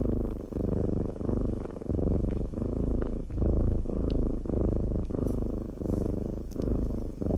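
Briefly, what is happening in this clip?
Kitten purring close up, a low rumble that swells and fades in a steady rhythm with each breath in and out.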